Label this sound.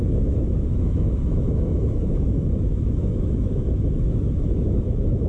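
motorcycle engine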